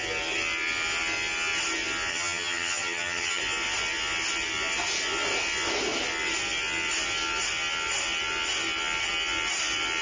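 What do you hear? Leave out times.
Electric hair clippers running with a steady buzz as they are worked through short hair.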